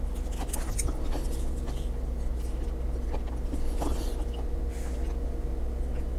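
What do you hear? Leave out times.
Close-miked chewing and wet mouth sounds of a person eating a mouthful of bibimbap: many small sharp clicks and smacks with a few longer moist swells. A faint steady hum sits underneath.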